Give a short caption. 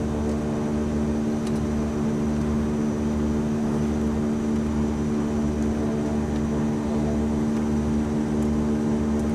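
Beechcraft King Air C90's twin PT6A turboprop engines running at idle, heard from inside the cockpit. It is a steady hum with a slow, regular throb underneath.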